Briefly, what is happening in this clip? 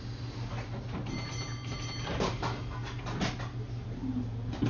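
Inside a Class 507 electric multiple unit standing at a station, with a steady low hum from its onboard equipment.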